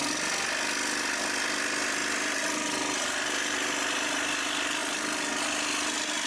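Scroll saw running and cutting through a board of laminated wood strips: a steady buzzing hum that cuts off suddenly near the end.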